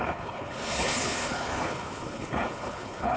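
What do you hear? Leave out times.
Competition trial truck's diesel engine running under load as the truck crawls through rough ground.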